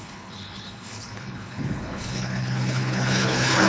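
An engine's steady hum sets in about halfway through and grows louder.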